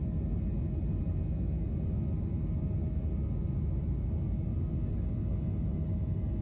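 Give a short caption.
Jet airliner engines heard from inside the passenger cabin while the plane taxis.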